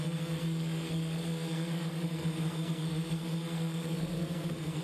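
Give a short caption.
DJI F550 hexacopter's electric motors and propellers humming steadily, heard from the camera on board.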